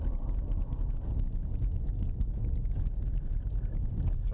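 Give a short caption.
Cabin sound of a BMW 325ti Compact's 2.5-litre straight-six working as the car slides on ice and snow: a loud, steady low rumble of engine and tyres, with a few brief swells along the way.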